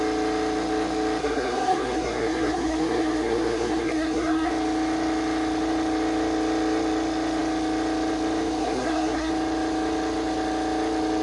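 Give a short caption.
GasGas-liveried KTM RC16 MotoGP bike's V4 racing engine running at a steady warm-up idle, holding an even pitch.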